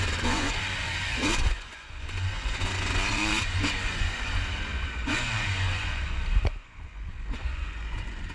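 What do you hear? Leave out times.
Honda CR250 two-stroke single-cylinder motocross engine heard from on board, revving up and down through the gears.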